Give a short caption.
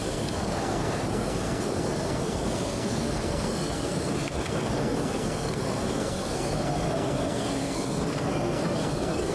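Steady din of a busy trade-fair hall, mixed with small Kyosho Mini-Z electric RC cars running laps on a tabletop track.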